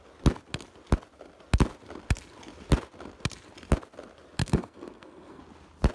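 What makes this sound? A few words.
firework cake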